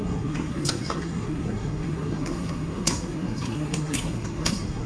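A person chewing a mouthful of jerk chicken, with a few short, wet mouth clicks and smacks over a faint, low, steady hum.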